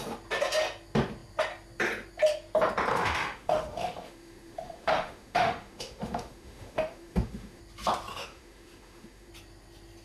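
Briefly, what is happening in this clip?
Irregular knocks and clinks of kitchen utensils and a glass food-chopper bowl being handled on a wooden chopping board while peeled onions are put in.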